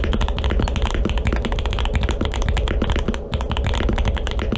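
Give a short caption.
Fast continuous typing on a 65% mechanical keyboard, dense clacking keystrokes.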